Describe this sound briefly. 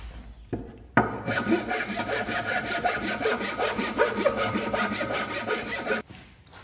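A wood chisel scraping and rasping out the waste wood from a half-lap notch whose kerf slices were cut with a circular saw. A few faint knocks come first.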